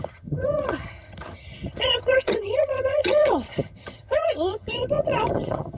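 A voice making wordless, pitched sounds: a few short rising-and-falling notes in groups, with no words.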